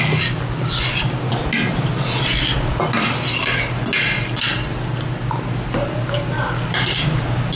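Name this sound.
cutlery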